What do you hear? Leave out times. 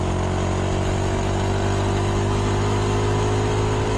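Coleman CC100X 3 hp single-cylinder four-stroke engine, fitted with a 19 mm Mikuni-style slide carburetor, held at full throttle on a top-speed run.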